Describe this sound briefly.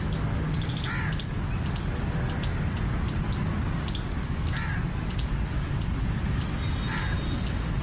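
Outdoor animal calls: a crow cawing now and then over a constant run of short, high-pitched chirps, with a steady low rumble underneath.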